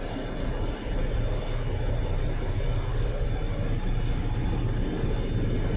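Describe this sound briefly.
High-pressure steam rushing steadily through the plant's valve and header piping during a blowdown of the steam header, as the valve is stepped by hand.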